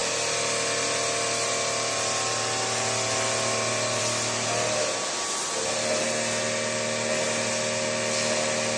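Automatic wire stripping machine with its coil winder running: the electric feed motors give a steady whine over a constant hiss. The whine starts just after the beginning, drops out briefly about five seconds in, and starts again.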